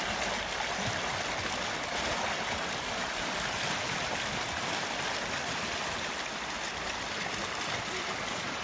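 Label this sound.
river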